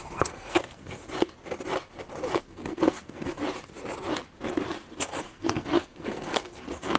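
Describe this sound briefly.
Soft shaved ice crunching, squeezed by hand into balls and bitten: a dense, continuous crackle of many small sharp crunches.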